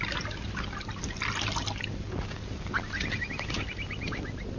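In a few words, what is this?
water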